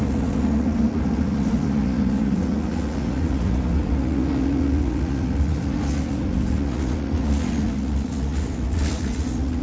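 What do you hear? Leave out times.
ADL Enviro 200 single-deck bus running: a steady engine drone with a few short knocks and rattles.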